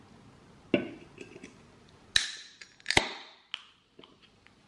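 Ring pull of an aluminium can of Pepsi Max being opened: two sharp cracks a little under a second apart, each followed by a short fizzing hiss of gas escaping from the carbonated drink. A knock comes about a second in, and a few light clicks follow the cracks.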